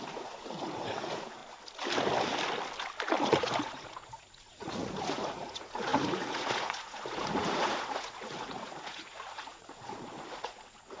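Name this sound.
canoe paddle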